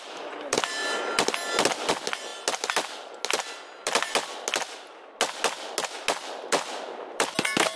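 Rapid semi-automatic gunshots, about twenty, first from a pistol and then from an AR-15-style rifle. Several shots are followed by the brief ring of hit steel targets. A fast string of shots comes near the end.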